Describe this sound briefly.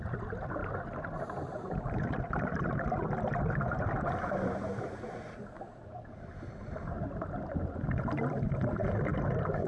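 Scuba diver breathing through a regulator underwater: a hissing breath in through the demand valve.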